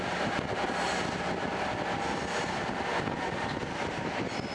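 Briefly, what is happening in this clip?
TH3501 diesel railcar heard from inside the cabin as it pulls away: a steady engine drone and running noise on the rails.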